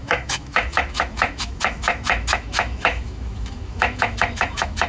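Nakiri vegetable knife shredding young cabbage on a wooden cutting board: quick, even chops, about four or five a second, pausing for about a second partway through before resuming.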